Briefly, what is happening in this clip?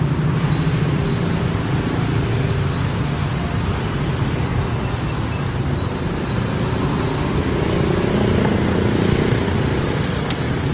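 Vehicle engines and road traffic.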